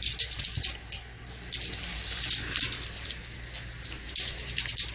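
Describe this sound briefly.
Two Russian Blue kittens wrestling on a fleece blanket: their claws and paws scrabble on the fleece in irregular bursts of scratchy, crackling rustles.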